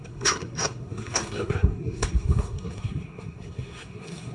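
Rear shock absorber top-mount parts (washers, bump stop, mount pieces) being handled and set down one by one on a concrete floor. Irregular light clicks and knocks, with a few duller thumps about two seconds in.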